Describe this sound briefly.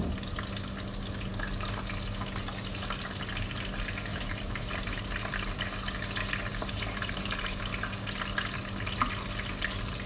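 Marinated goat meat pieces frying in hot oil in a frying pan: a steady sizzle and crackle with scattered sharp ticks as pieces are laid in and turned with metal tongs, over a steady low hum.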